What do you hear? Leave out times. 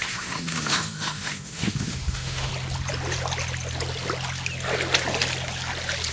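Light trickling and small splashes of shallow water at the shoreline.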